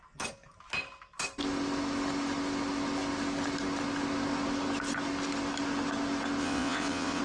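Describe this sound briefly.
Metal being struck with a hammer in a workshop.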